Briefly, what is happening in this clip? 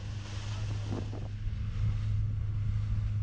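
Small fishing boat's engine running steadily under way, a low even drone, with wind on the microphone and water splashing along the hull.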